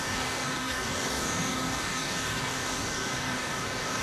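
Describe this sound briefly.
Electric motor (NTM 2836 1200 kV) spinning a 10x5 APC propeller on a flying-wing model plane, running at a steady, constant pitch in cruise, picked up by the onboard camera together with rushing noise.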